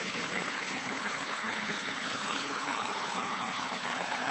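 Turbocharged diesel engine of a 9,500 lb super stock pulling tractor running flat out under full load as it drags the weight-transfer sled down the track. The roar is loud and steady.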